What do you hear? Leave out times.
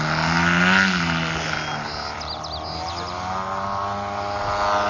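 Desert Aircraft DA-100 twin-cylinder two-stroke gas engine and propeller of a giant-scale MX-2 aerobatic RC plane in flight, as the throttle is worked.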